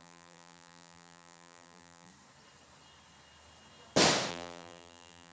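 A single sudden loud bang about four seconds in, dying away over about half a second.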